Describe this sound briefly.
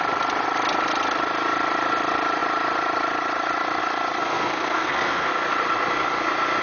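250cc Honda motorcycle engine running steadily while riding on a dirt road, mixed with wind and road noise and a steady high-pitched tone held throughout.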